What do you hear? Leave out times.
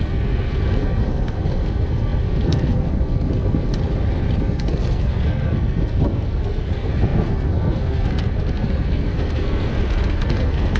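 Wind rumbling steadily on a GoPro Hero 8's microphone during an e-bike ride, with faint steady tones above it and occasional small clicks and rattles.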